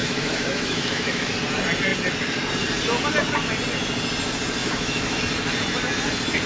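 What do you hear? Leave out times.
Indistinct distant voices calling across an open field over a steady low machine-like hum.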